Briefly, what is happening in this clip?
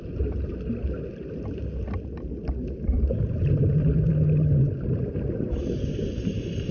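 Scuba diver breathing through a regulator, picked up underwater by the camera over a steady low rumble.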